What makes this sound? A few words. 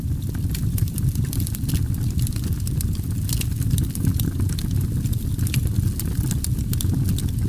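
noise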